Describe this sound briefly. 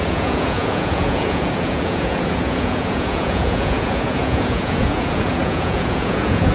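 Steady, hiss-like background roar of a busy airport arrivals area.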